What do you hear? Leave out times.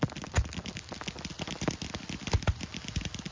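Firework mortars firing display shells.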